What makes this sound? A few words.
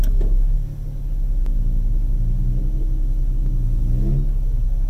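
vehicle engine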